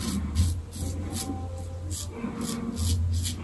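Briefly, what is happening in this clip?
Rotbart Mond-Extra double-edge safety razor with a Feather blade scraping stubble through shaving lather.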